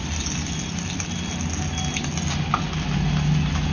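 Washed gongura (sorrel) leaves sizzling in hot oil in a pan: a steady hiss with faint scattered pops, over a low steady hum.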